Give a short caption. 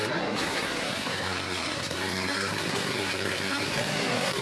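BWP-1 (BMP-1) tracked infantry fighting vehicle driving off-road, its UTD-20 V6 diesel engine running loud and steady under the noise of the running gear, the engine note rising and falling several times as it drives over the ruts.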